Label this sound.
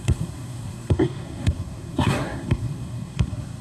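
thump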